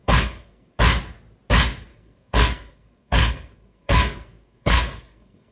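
Butt of a Browning AB3 bolt-action rifle banged hard against a hardwood floor seven times, about 0.7 seconds apart, stopping shortly before the end. It is a bump test of the unloaded rifle, checking that its newly lightened trigger spring does not let it fire.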